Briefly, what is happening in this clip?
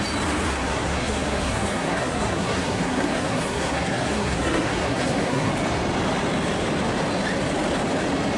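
Freight train cars rolling past close by: a loud, steady running noise of steel wheels on the rails that does not let up.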